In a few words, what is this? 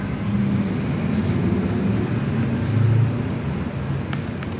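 traffic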